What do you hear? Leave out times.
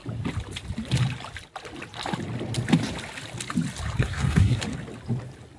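Wind buffeting the microphone on a fishing boat at sea, in gusts with a low rumble, over small clicks and knocks from the deck and line.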